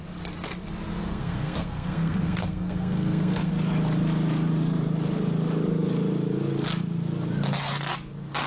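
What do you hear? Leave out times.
Woven plastic sacking and cardboard being torn, pulled and scraped as a bale of bedding is unpacked, with many sharp crackles and rips.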